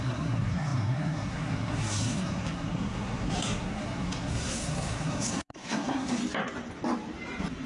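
Steady low background rumble with a few light clicks. After a sudden break about halfway, scattered clinks and knocks of charcoal burning and being handled, with one sharper knock near the end.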